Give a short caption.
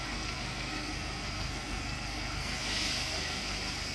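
Mobile LED stage truck's engine idling steadily while its hydraulic system lifts the LED screen.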